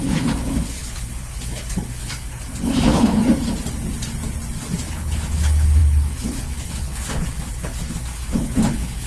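Scattered knocks, clicks and scrapes of a glass reptile tank and its lid being handled and opened, with a low rumble about five and a half seconds in.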